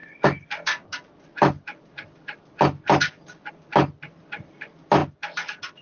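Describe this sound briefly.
Drum kit starting to play.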